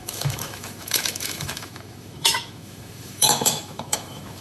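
Plastic wrap crinkling as it is pulled off a glass jar, then a metal spoon knocking and scraping inside the glass jar in several sharp clinks in the second half.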